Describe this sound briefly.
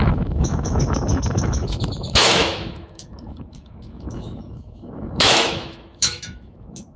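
Four single .380 ACP pistol shots from a Glock 17 Gen 5 converted with a 664werx conversion barrel, each with a sharp crack and a short ringing tail.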